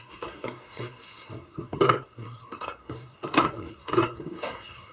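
Scissors cutting fabric: a series of short, irregular snips, the loudest about two seconds in.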